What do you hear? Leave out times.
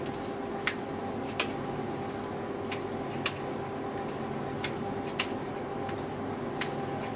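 A steady mechanical hum.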